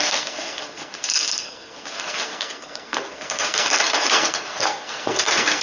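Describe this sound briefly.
Cardboard and plastic packaging being handled and opened: a few short rustles.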